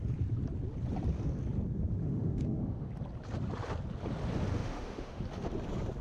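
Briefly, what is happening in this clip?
Wind buffeting the microphone over choppy open sea, with water slapping against a small boat's side.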